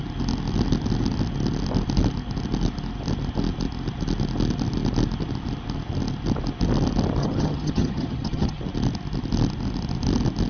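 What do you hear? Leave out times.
Wind rushing over the microphone of a bicycle-mounted camera, mixed with tyre and road noise from a road bike moving at speed on asphalt.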